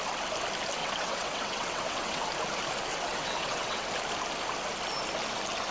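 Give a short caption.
Shallow mountain stream flowing over stones, a steady, even rush of water with trickling.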